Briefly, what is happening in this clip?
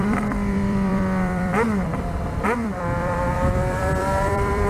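Yamaha XJ6 inline-four motorcycle engine through a de-baffled (straight-piped) exhaust, accelerating through the gears. The pitch climbs in each gear and drops at each shift, with a few quick throttle blips in between.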